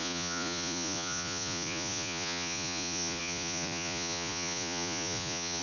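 Steady high trilling of insects, such as crickets, in the background, with one sharp click about two seconds in.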